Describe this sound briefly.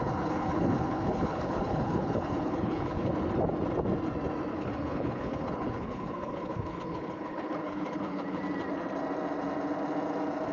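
Talaria Sting TL4000 electric motorbike riding, its motor whining and gliding up and down in pitch with speed.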